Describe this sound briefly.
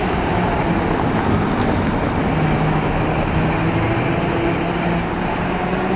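Milan ATM class 1500 Peter Witt tram running past on street rails and pulling away: a steady rumble of wheels on track with a low hum that slides slowly in pitch, over city street noise.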